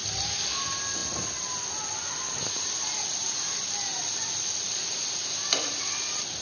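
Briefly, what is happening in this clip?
Gulab jamun dough balls deep-frying in hot oil in a pan, giving a steady sizzle and bubbling.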